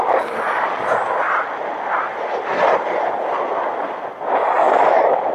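Mitsubishi Pajero Sport driving at speed over packed volcanic sand: a rushing, uneven mix of wind and tyre noise that swells and eases, strongest about five seconds in.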